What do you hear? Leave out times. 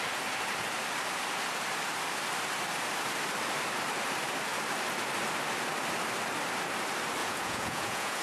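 Heavy downpour drumming on sheet-metal roofs and foliage.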